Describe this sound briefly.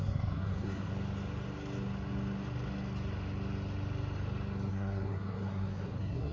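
A machine hum held at one unchanging pitch and level, like a motor or small engine running.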